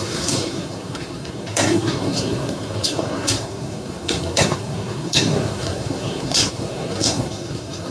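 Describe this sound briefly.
Fingers mixing rice with thin lentil dal on a stainless steel plate: wet squishing, with irregular sharp clicks against the steel and eating sounds.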